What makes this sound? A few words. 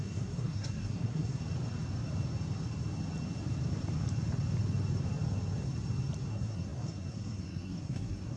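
ambient rumble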